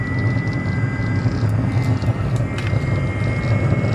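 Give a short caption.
Diesel air parking heater starting up: its fan gives a thin steady whine that creeps slowly up in pitch over a low burner rumble.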